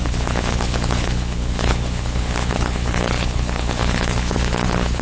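Old videotape soundtrack with a steady low electrical hum and hiss, broken by irregular crackling clicks.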